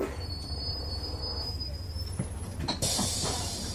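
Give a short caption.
Cabin of a 2011 NABI 40-foot transit bus, its Cummins ISL9 diesel running with a steady low hum.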